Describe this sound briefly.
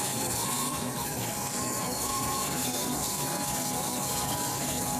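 Automatic multi-colour tube UV screen printing machine running: a steady, even machine noise with a faint steady hum, no separate knocks or strokes standing out.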